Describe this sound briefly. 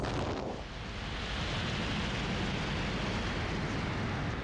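Wind rushing over the camera's microphone during flight under an open Sabre3 ram-air parachute canopy.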